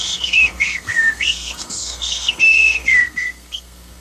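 A person whistling a short, breathy tune of several notes that step up and down, ending with a brief high note.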